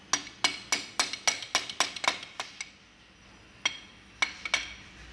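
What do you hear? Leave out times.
Metal tool tapping and knocking against a Toyota Kijang power-steering rack while it is being taken apart.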